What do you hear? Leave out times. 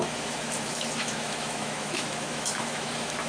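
Soft wet taps and knocks as cut white vegetable pieces are set down one by one on a paper towel over a wooden board.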